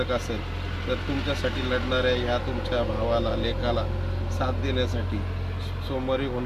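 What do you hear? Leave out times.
A man talking over a steady low engine rumble, as of a vehicle running nearby.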